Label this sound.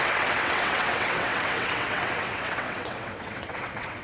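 audience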